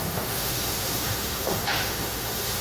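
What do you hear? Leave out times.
Kitchenware being handled at a kitchen counter.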